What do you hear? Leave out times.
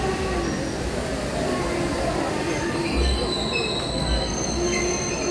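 Passenger train coaches heard from on board as they run into a station.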